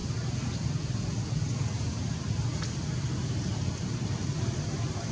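Steady low rumble of outdoor background noise, even throughout with no distinct events.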